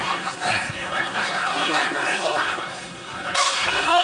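Spectators shouting over one another, then about three and a half seconds in a short horn blast, the signal marking the end of the round.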